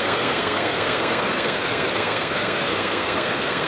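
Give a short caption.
A large waterfall plunging into a narrow rock gorge: a steady, loud rush of falling and churning water.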